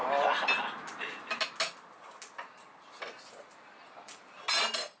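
Scattered metallic clicks and taps of a hand cutting tool against metal scooter handlebars as they are cut, with one louder metal scrape near the end.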